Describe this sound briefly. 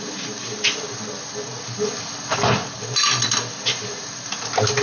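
Blended chilli and shallot spice paste sizzling steadily as it is sautéed in a non-stick wok. Scattered sharp clicks and scrapes come from a plastic slotted spatula against the pan and from a jar being handled.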